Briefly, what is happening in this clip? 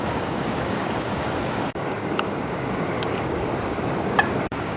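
Steady rushing of a river stream.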